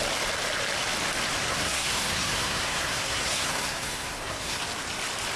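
Heavy downpour, a dense hiss of rain with wind rumbling on the microphone; it cuts in suddenly.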